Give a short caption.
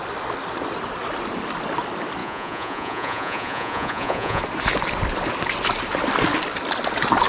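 Shallow creek water running steadily over rocks.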